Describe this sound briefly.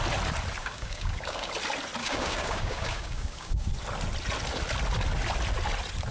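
Muddy water sloshing and splashing as a plastic bucket is scooped through a shallow paddy pool and tipped out onto the bank, over and over, with wind rumbling on the microphone.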